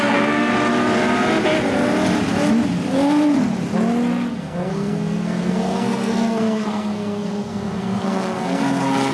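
Several dirt-track street stock race cars' engines racing around the oval, their pitch rising and falling as they accelerate and lift through the turns, with more than one engine heard at once.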